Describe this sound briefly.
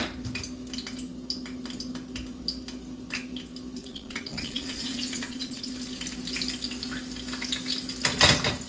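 Kitchen dishes and utensils clattering.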